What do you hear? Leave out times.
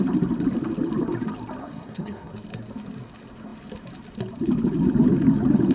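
Scuba diver breathing through a regulator underwater, exhaled bubbles rumbling out in a slow steady rhythm.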